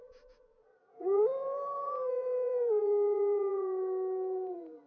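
A long wolf-like howl. It starts with a sharp upward swoop about a second in, holds its pitch, drops a step midway and trails off downward near the end.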